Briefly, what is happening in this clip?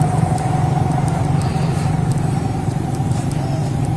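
Steady low engine drone, like a motor vehicle idling, with a faint steady higher tone above it.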